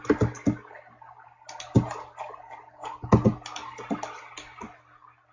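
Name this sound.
computer keyboard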